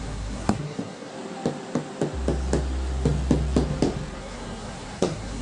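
Irregular knocks and taps as a pair of sneakers is handled and set against a wooden table, over a steady low hum; the taps bunch together in the middle and thin out near the end.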